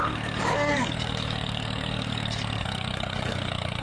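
Tractor engine running steadily at idle, a low, even drone. A brief higher pitched, bending sound rises over it in the first second.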